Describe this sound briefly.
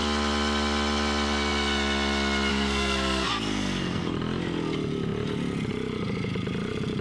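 WSK 125's single-cylinder two-stroke engine held at high revs with a steady, buzzing pitch.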